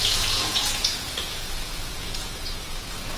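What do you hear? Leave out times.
Urad dal vadas deep-frying in hot oil in a metal kadai: the oil hisses and crackles, swelling as the dough goes in.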